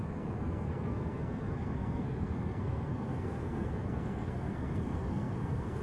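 Steady low rumble inside a car's cabin from the running car.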